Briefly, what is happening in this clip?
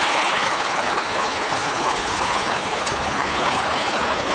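Road traffic.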